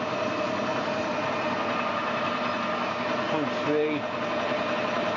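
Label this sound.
metal lathe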